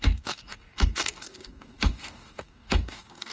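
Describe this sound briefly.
Hatchet splitting kindling on a log chopping block.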